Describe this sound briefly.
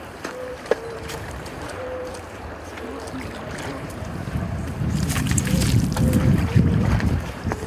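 Water sloshing around rescuers in drysuits wading chest-deep through an icy river.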